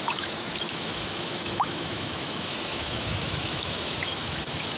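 Small water plips and drips from a school of small fish dimpling the surface of calm water, the loudest a single short rising plink about two seconds in. A steady high-pitched tone with short gaps runs underneath.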